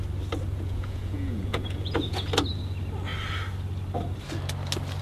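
Scattered sharp metallic clicks and knocks as jumper leads and battery clamps are handled at the batteries of an old truck, over a steady low mechanical hum.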